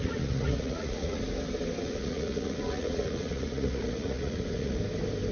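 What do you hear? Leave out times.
Steam locomotive Mount Lyell No. 3 standing in steam on a turntable as it is pushed round by hand.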